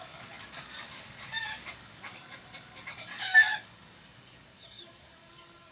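Chickens calling in the background: a run of short calls at the start, a few more around one and a half seconds in, and the loudest call about three and a half seconds in, then quieter with a few faint chirps near the end.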